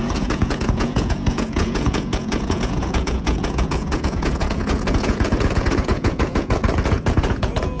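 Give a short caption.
A pickup truck's modified exhaust is backfiring in a rapid, continuous string of loud bangs and pops over the running engine. The flames from both tailpipes show unburnt fuel igniting in the exhaust.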